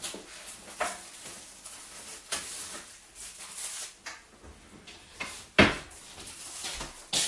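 Rummaging and handling sounds: scattered light clicks, rustles and knocks as things are picked up and moved while a plastic sheet sleeve is being fetched, with one sharp knock about five and a half seconds in.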